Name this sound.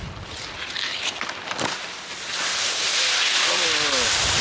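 skis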